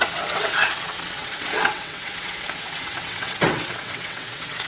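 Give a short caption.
Chopped eggplant frying in oil in a nonstick kadai while it is stirred: a steady sizzling hiss with irregular sharp knocks and scrapes of the stirring utensil against the pan.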